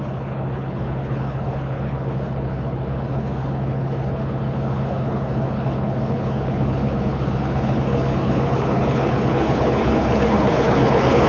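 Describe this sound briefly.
Norfolk Southern diesel locomotive approaching and passing with its engine running steadily, growing louder as it nears. Loaded tank cars follow, their wheels clicking rhythmically over the rail joints.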